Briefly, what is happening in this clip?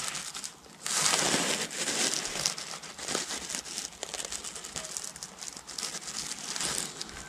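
Irregular rustling and crinkling handling noise close to the microphone as fingers work fishing line and tackle and a jacket sleeve brushes past.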